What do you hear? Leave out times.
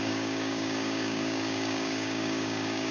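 Small gasoline engine of a floating gold dredge running steadily, over the rush of a fast creek.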